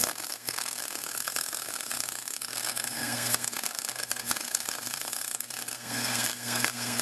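MIG welder arc crackling steadily as a weld pass is run around a steel steering shaft joint, welding the cut D shaft into the spline and pulling the shaft back straight.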